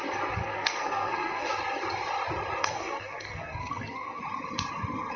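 A few sharp clicks and snaps, about a second apart, as fresh taro stolons are broken and peeled by hand. They sit over a steady background hiss.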